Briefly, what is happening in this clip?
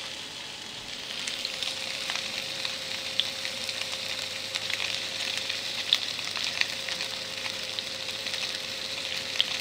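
A faint, steady crackling hiss like food sizzling, over a faint steady hum.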